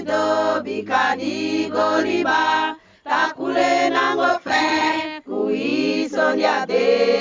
Boven-Suriname, Suriname - Futunakaba village women singing
Futunakaba village women singing. These women were participating in a project to learn them sustainable agriculture and hpow to sell their surplus on local markets. So for the first time they got money in their purse. Some men were happy with this extra income, others objected to it: women with thwie own money could get to much confidence and a big mouth. I asked a woman what she woulkd buy from her first well-earned money. She answered: "Matrassi!"
7 May 2000